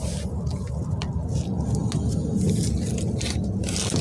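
Light scrapes and clicks of hands handling parts and the camera, over a steady low outdoor rumble, with a sharper click just before the sound cuts off.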